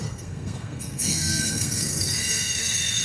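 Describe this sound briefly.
Double-stack intermodal well cars of a CSX freight train rolling past, steel wheels rumbling on the rail.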